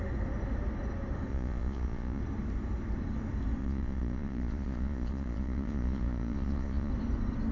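Falcon 9 first stage's nine Merlin 1C engines at full power during ascent: a steady low rumble.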